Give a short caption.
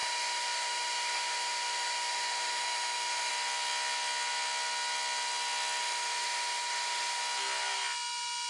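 Milling machine cutting aluminium with a roughing end mill, a pass of about 25 thou to clean up a saw-cut face. The cut is a steady whine with many high ringing tones.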